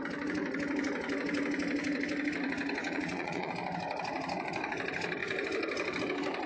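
Massey Ferguson 1035 DI tractor's three-cylinder diesel engine running steadily as the tractor drives along with its cultivator raised, off tillage load.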